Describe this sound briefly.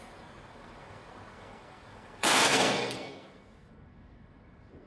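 A Webley MkVI CO2 pellet revolver firing a .177 pellet.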